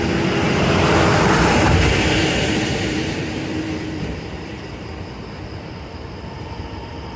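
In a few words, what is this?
freight train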